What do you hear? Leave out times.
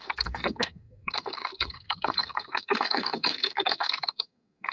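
Typing on a computer keyboard.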